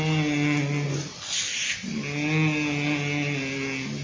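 A man humming two long, level low notes: the first about a second long, the second nearly two seconds, with an audible breath between.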